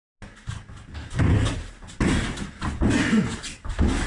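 Strikes landing on padded strike shields: three loud thuds about a second apart, with smaller hits between.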